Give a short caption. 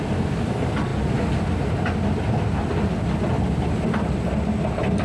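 Metro station escalator running.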